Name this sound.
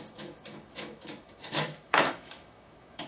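screwdriver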